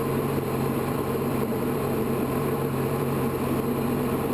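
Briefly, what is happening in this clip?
Diamond DA40 single-engine piston engine and propeller heard from inside the cockpit in flight: a loud, steady drone at constant power with no change in pitch.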